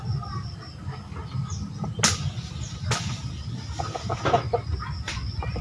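Fighting rooster on a swinging perch, flapping its wings to keep its balance as the swing is pushed: a few sharp flaps or knocks about two, three and four seconds in, over a low steady rumble.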